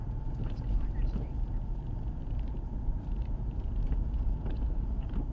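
Inside a moving car on a wet road: steady low engine and tyre rumble with road noise.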